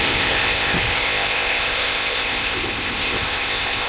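Steady flight-deck noise of a Boeing 737-800 on final approach: an even hiss of airflow mixed with engine sound, unchanging throughout.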